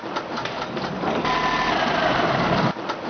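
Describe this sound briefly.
Caterpillar 3406B inline-six turbo diesel running on an engine test stand.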